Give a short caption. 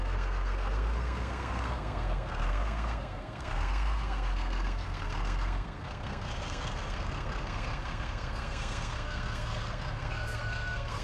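Chevrolet Kodiak dump truck's engine running steadily, with a heavy low rumble that swells and drops.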